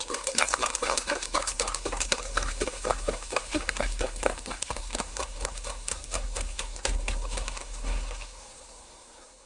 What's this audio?
Sound effects > Objects / House appliances
FOODPour-Blue Snowball Microphone, CU Soda Nicholas Judy TDC
A soda pouring.
Blue-brand, Blue-Snowball, foley, pour, soda